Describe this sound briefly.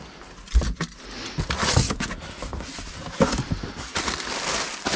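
A heavy cardboard box being opened and unpacked by hand: irregular knocks and clicks as containers are moved and set down, with stretches of cardboard and packaging rustling and tearing.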